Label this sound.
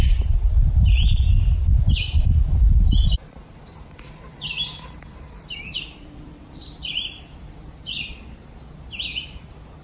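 wading water, birds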